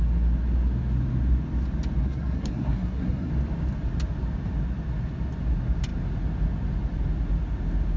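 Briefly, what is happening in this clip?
Steady low rumble of a car's engine and tyres heard from inside the cabin while driving.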